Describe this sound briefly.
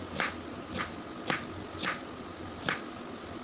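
Chef's knife chopping red onions on a wooden cutting board.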